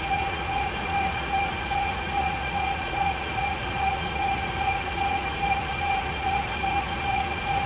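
Puma C410x1000 geared-head metal lathe running under power, its headstock gears giving a steady whine over a low hum, with a gentle regular pulse a few times a second.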